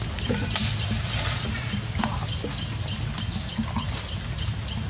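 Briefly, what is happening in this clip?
Outdoor ambience with a low steady rumble and scattered small clicks and rustles.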